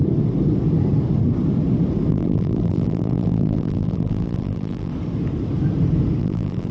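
Thunder rumbling in a long, rolling peal, with rain falling.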